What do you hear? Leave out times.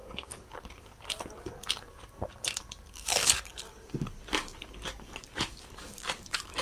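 A man eating by hand, chewing and crunching his food, with many small sharp mouth clicks and crunches coming irregularly throughout.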